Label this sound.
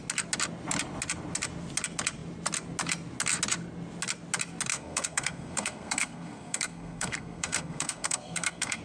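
clicks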